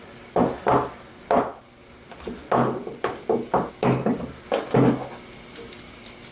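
Lengths of perforated square steel tubing knocking and clinking against each other as they are handled and fitted together, about ten sharp metallic knocks with a short ring after each, stopping about five seconds in.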